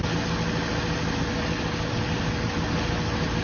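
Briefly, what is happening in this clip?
Boat engine running at a steady speed: a low, even drone with a few held tones in it.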